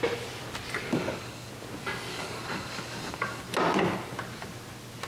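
Scattered light clicks and knocks of things being handled by hand, with a sharper double knock about four seconds in.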